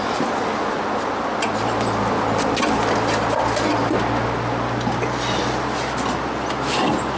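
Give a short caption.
A truck wheel is hung back on its hub and the lug nuts are started by hand, giving a string of separate metallic clicks and light knocks.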